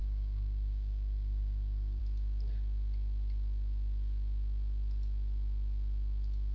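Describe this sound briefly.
Steady electrical mains hum: a low, unchanging buzz with a ladder of evenly spaced overtones.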